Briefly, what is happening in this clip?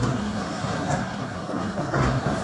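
SANY hydraulic excavator running as its bucket knocks down masonry stall walls: a steady engine under crashing and rattling debris.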